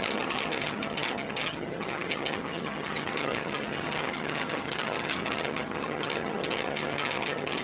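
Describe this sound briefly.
A small mine train running along its rails through a rock tunnel: a steady rumble and clatter of wheels, with many small clicks.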